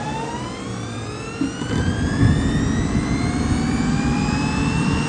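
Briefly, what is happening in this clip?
Mac Pro cooling fans heard from inside the case, spinning up.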